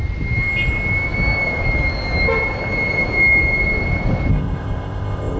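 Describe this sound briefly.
Wind and road rumble buffeting the microphone of a moving bicycle amid traffic.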